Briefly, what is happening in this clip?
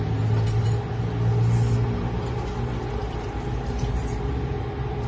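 Chicken curry simmering in a wok over a steady appliance hum, with scattered small ticks and pops.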